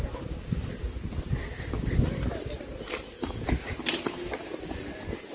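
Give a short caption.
Footsteps on stone paving as people walk and small children run, with low rumbling from wind or handling on the microphone and faint voices.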